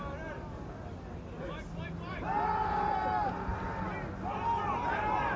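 Distant voices around a football field shouting and calling out, with one louder drawn-out shout about two and a half seconds in, over a steady low hum.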